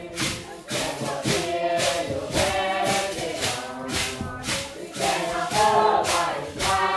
Mapia- Amazonas, Brazilië - santo daime - church
Santo Daime church is founded in the 1930's by Raimundo Irineu Serra aka mestre Irineu. He was a rubber tapper and at one time visited by the holy virgin Mary who instructed him to start this new religion which includes drinking of ayahuasca ('daime') and sing. During festival they are also dancing, from sunset to dawn.
Amazonas, Região Norte, Brasil